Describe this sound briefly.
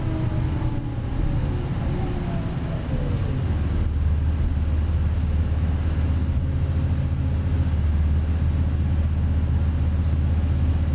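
Interior sound of a Flyer DE41-LF diesel-electric hybrid city bus under way: a steady low diesel drone with the electric drive's whine gliding down as the bus slows and climbing again as it picks up speed.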